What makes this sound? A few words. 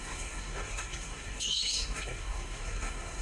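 bird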